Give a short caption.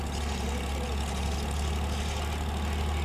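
Motor grader's engine running at a steady, even pitch as the machine grades earth with its blade.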